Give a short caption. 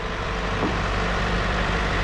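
Diesel engine of a John Deere compact utility tractor running steadily as it drives up onto a steel gooseneck trailer.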